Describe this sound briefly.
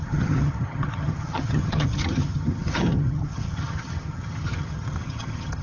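Doors of a Ford van being handled and shut: a few sharp clunks and knocks.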